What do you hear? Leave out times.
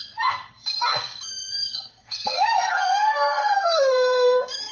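Four-month-old Siberian husky puppy howling.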